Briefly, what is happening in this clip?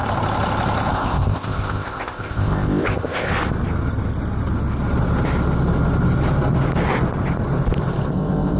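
International DT466E inline-six turbo diesel running at a steady idle.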